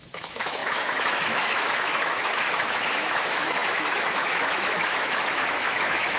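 Audience applauding: a few scattered claps just under half a second in, then steady, dense clapping from the whole audience.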